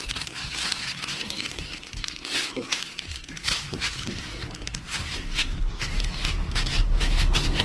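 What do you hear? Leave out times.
Thin clear plastic bag and plastic glove crinkling in irregular crackles as ripe bananas are pressed flat by hand inside the bag.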